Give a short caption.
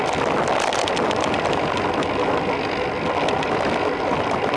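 Steady rush of wind and road noise on a handlebar-mounted camera of a road bike descending a mountain road, with a few sharp clicks from jolts over the road.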